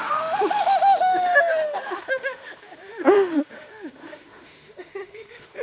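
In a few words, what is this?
splash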